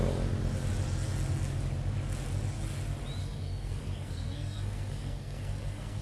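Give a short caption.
A motor vehicle passes.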